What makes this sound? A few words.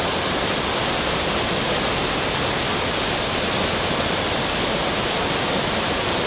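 river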